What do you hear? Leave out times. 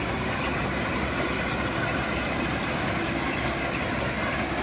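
Tractor-mounted combine harvester running, powered by a Mahindra Arjun Novo 605 DI tractor: a steady engine hum under the noise of the threshing machinery.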